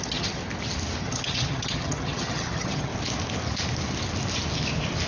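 Rain falling during a thunderstorm, with a steady hiss and scattered drops striking a hard surface close by in irregular sharp ticks. No thunder sounds here.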